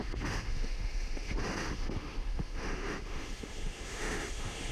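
Sea water splashing and washing right at the camera, in surges a little over a second apart, with wind buffeting the microphone.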